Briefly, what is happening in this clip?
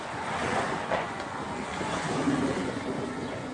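Road and traffic noise of a car driving along a city street.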